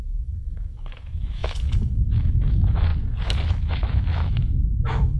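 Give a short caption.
Footsteps shuffling on gravel and dirt, with rustling of clothing and gear, irregular short scuffs over a steady low rumble.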